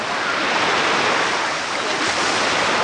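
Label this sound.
ocean waves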